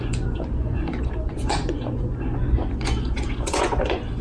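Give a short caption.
A man drinking from a plastic water bottle.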